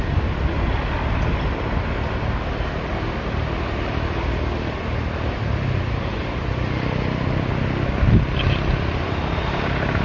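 Jet engines of a Garuda Indonesia Airbus A330 on short final and landing, a steady rushing rumble with a brief louder swell near the end.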